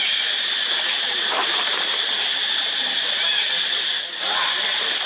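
Steady high-pitched insect drone. A few short high squeaks come near the start, a sharp click about a second in, and a quick high down-and-up chirp about three and a half seconds in.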